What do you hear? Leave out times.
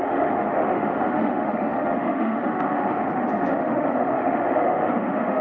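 Steady jet noise from the Blue Angels' four F/A-18 Hornets flying overhead in diamond formation.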